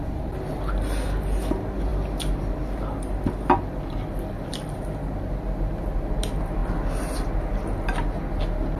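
Close-up eating sounds: rice and curry mixed and eaten by hand, with chewing, squishing and scattered short clicks and taps on the plate, the sharpest about three and a half seconds in. A steady low hum runs underneath.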